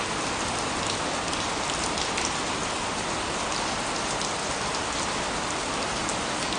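Ambient rain track: steady rain falling, an even hiss with faint drop ticks scattered through it.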